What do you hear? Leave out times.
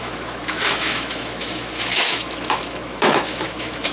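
Hands working on a turntable cabinet during glue-up, fitting a spring clamp and plastic sheet: scattered clicks and knocks.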